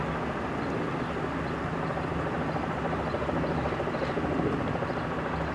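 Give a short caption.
Ambulance engine running steadily as the ambulance pulls away, with a low hum and outdoor road noise.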